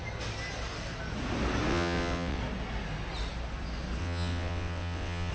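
Motor vehicle running with a steady low rumble, swelling louder about two seconds in, amid street traffic noise.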